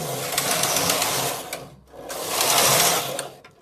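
Silver Reed knitting machine's LC2 lace carriage running across the needle bed on two passes with a short pause between them: a rattling slide over the needles as it makes the lace transfers, with no yarn being knitted.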